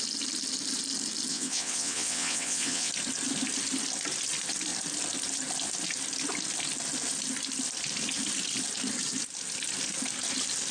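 Tap water running steadily into a sink as the coffee machine's removable plastic parts are rinsed under it, with small splashes and clicks. The flow sound drops briefly a little after nine seconds in.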